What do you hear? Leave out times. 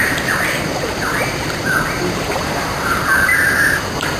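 Birds chirping and calling, many short calls overlapping.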